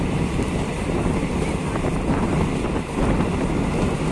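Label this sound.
train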